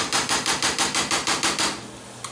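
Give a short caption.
A metal utensil clicking against a stainless steel baking pan while margarine is spread over hot banana bread.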